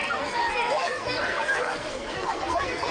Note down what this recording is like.
A sweltering mid Summer afternoon at the beach. This recording was made while I simply walked the length of the beach, cutting through the middle of the crowd. On the left you will hear children near the beach's edge and those splashing around in the shallow water. On the right are even more crowds of children, creating a claustrophobic atmosphere with one single recording. Tascam DR-07, no real edits.